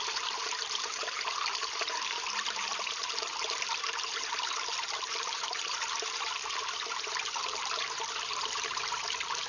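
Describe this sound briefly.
Small cement waterfalls spilling water into an aquarium, a steady splashing trickle.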